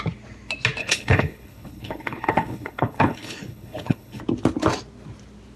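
Scattered sharp plastic clicks and knocks from handling a mini chopper's lid and bowl, with no motor running, several a second at times, in short clusters.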